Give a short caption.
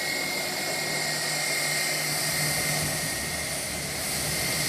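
Twin turbofan jet engines of a Brazilian Air Force Airbus A319 taxiing.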